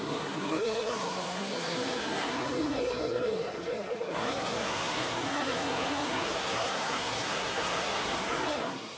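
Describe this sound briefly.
Outlaw Anglia drag cars' V8 engines revving loudly, the pitch rising and falling. After a sudden cut there is a quieter, rougher stretch of engine and tyre noise during the smoky burnout.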